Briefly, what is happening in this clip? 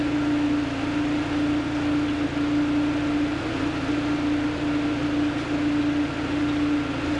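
A running engine or motor-driven machine droning steadily, with a constant low hum over a rumble.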